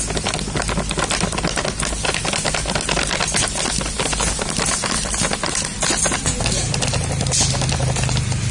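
Ragi flour being poured from a plastic packet into a small steel sieve: a faint, quick, irregular patter of light ticks and packet crinkle.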